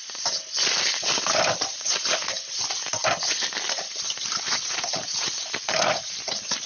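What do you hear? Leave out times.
Flat metal spatula stirring fried potato pieces through spiced masala in a metal kadai, with irregular scrapes and knocks against the pan over a light sizzle.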